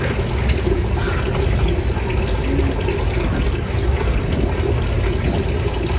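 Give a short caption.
Steady noise like running water.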